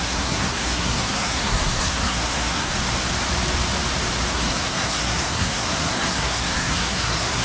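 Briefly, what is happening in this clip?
Steady rushing splash of a small garden waterfall falling into a rock-lined pond.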